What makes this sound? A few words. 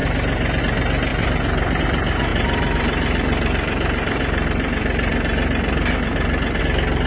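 tractor engine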